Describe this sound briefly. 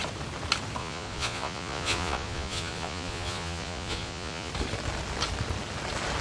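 Heavy rain falling steadily.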